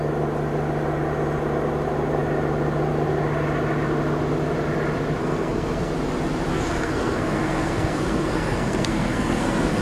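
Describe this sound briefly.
A DB Class 642 Siemens Desiro diesel multiple unit approaches, its diesel engines giving a steady drone that grows louder as it draws near.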